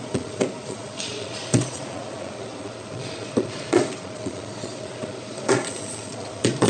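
Sharp clicks and knocks from hands-on work on a NiCd drill battery pack and its cells, about eight irregular strokes with the loudest two in the middle, over a faint steady hum.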